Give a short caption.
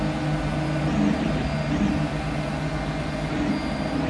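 Home-built CoreXY 3D printer running a print.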